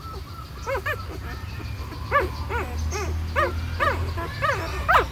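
Young puppies in a litter whimpering: about a dozen short, high squeaks, each rising and falling in pitch, coming thick and fast from about half a second in.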